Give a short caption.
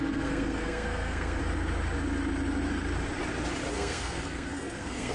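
Popping boba cup-filling and packing line running: a steady low motor hum with a tone that comes and goes.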